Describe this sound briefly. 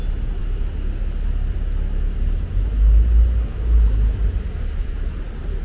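Busy city-street ambience: a steady low rumble of road traffic with faint scattered voices.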